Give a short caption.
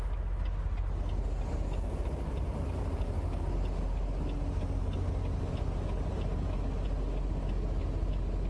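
Semi-truck diesel engine running at low speed, heard from inside the cab as a steady low rumble.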